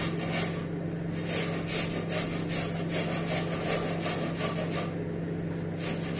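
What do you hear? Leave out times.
Soft taps and rubbing of fingertips on a tablet touchscreen, in runs of quick light ticks, over a steady low hum.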